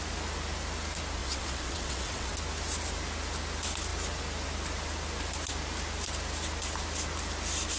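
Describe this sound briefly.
A crisp Russian 2000-ruble banknote being folded and pinched into shape by hand: faint paper rustling with scattered sharp crinkles and clicks.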